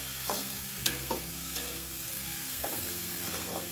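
Metal spatula stirring and scraping cooked green peas around a metal kadhai over a light sizzle, in several short scrapes with the sharpest near the end.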